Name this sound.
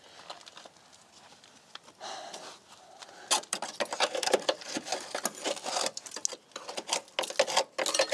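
air blow gun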